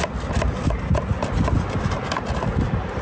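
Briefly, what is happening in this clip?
Square metal baking pan rubbing and scraping against a ceramic plate as a baked brownie slab is worked loose and turned out.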